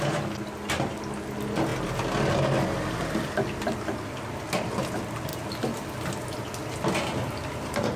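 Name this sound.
water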